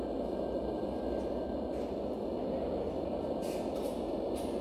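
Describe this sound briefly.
A Timex T618T clock radio playing its built-in nature-sound setting 4: a steady rushing noise from the small speaker.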